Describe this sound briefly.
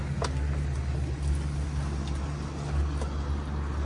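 A steady low engine-like hum.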